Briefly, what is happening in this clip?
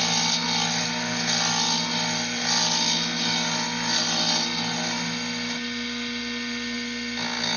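Small wood lathe running with a steady motor whine while a hand-held turning tool scrapes and cuts a spinning glued-up wooden pen blank on its mandrel. The cutting noise stops briefly a few times as the tool lifts off, leaving only the lathe motor.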